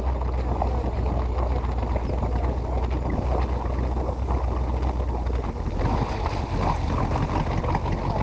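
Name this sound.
motorboat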